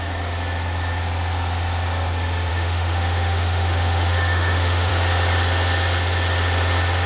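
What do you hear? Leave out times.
Renault 4 GTL's four-cylinder engine idling steadily, just cold-started after two and a half months standing unused in deep snow and frost.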